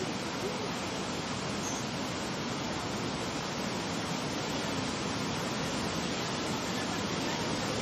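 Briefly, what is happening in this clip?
Tsunami surge water rushing and breaking across the beach shallows.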